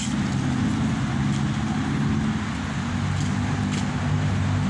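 Street traffic noise with a steady low hum from a running motor vehicle engine.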